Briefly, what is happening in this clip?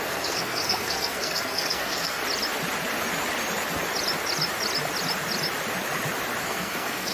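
Shallow mountain stream cascading over rocks, a steady rushing splash.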